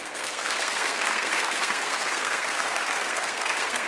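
An audience of students applauding steadily, many hands clapping at once.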